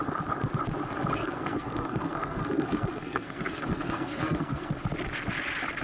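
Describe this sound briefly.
Steady rush of wind and water on a small sailboat moving under sail, picked up by an action camera's microphone.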